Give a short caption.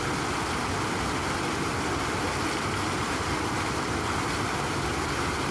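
Rows of vertical water jets in a fountain splashing back into a shallow pool: steady, even splashing with no change in level.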